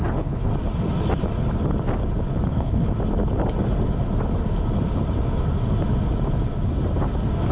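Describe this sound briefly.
Steady wind rushing over the microphone of a camera mounted on a road bike riding at speed, a dense low rumble throughout.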